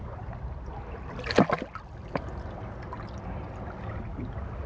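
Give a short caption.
Seawater washing over shoreline rocks.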